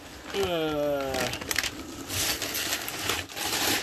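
Cardboard box and brown packing paper rustling and scraping as a shipping box is unpacked by hand. About half a second in, a man gives a short wordless hum that falls in pitch.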